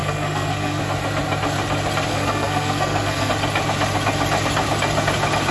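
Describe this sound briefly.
Komatsu D85EX crawler dozer's diesel engine running steadily under load, growing louder as the machine comes closer, with clatter from its steel tracks.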